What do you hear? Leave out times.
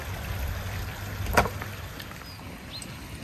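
Low rumbling outdoor noise beside an open wood fire.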